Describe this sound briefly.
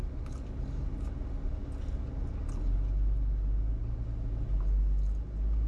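A 4x4's engine running at low speed as the vehicle crawls along a rough trail. Scattered faint clicks and knocks sit over the steady low engine sound.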